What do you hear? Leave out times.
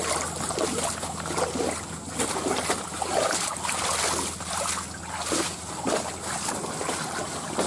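Footsteps wading through a shallow stream: irregular splashing and sloshing of water with each step, continuing throughout.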